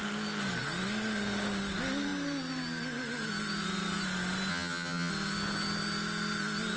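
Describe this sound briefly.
Electric motors and propellers of a small radio-controlled drone, heard from its onboard camera: a steady, loud buzz made of several close tones.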